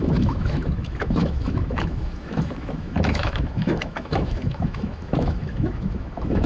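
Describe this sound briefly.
Wind buffeting the microphone over small waves slapping and knocking against a kayak's hull, in irregular splashes.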